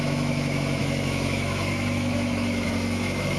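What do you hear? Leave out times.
Toyota 3S-GTE turbocharged 2.0-litre four-cylinder idling steadily on a first start after a rebuild.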